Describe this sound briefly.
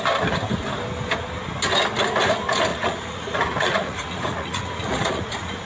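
Excavator engines running, with irregular knocks and clanks of rock work.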